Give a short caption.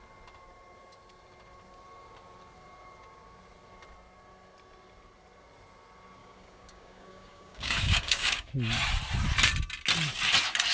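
Motorhome power awning's electric motor running with a faint, steady hum as the awning rolls out.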